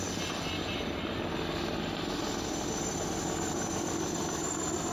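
Diesel engines of a large multi-deck river passenger launch running as it passes close, a steady loud droning rumble with water rushing along the hull and a thin high whine over it.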